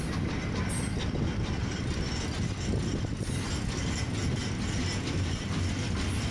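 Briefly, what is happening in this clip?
Intermodal freight cars rolling past close by, double-stack container cars and flatcars carrying highway trailers: a steady deep rumble of steel wheels on rail with rapid clicking over the rail joints.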